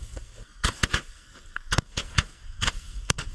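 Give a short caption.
A fireworks battery of star balls (Leuchtkugelbatterie) firing.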